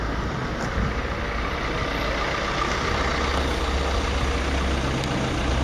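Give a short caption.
Case IH 2140 Pro tractor's 4.0-litre four-cylinder diesel engine idling steadily.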